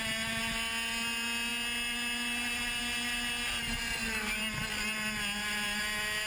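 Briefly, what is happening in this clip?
Two-stroke racing kart engine at full throttle.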